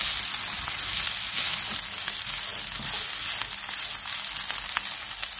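Shredded chicken, capsicum, corn and onion sizzling in oil in a nonstick frying pan while being stirred with a spatula: a steady frying hiss with a few faint clicks.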